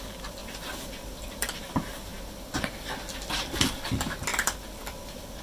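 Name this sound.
cat paws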